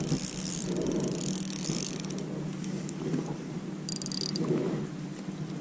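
Spinning reel being cranked steadily under load, its gears whirring, as a hooked smallmouth bass is reeled to the boat.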